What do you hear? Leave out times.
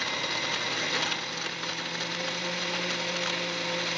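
Electric countertop blender running, chopping moringa leaves with milk into a shake.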